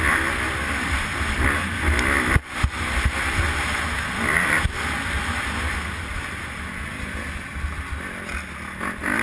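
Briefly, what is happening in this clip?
Honda motocross bike engine revving up and down again and again as it is ridden hard around a dirt track, heard close from a helmet camera, with a few sharp knocks from the bumps.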